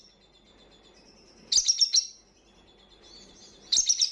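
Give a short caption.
A caged male olive-backed sunbird (sogon) singing loudly.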